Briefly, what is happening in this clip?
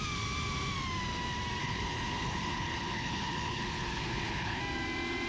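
GEPRC Cinelog 35 ducted 3.5-inch FPV quadcopter's motors and propellers whining at high throttle, heard from on board with a rush of air underneath.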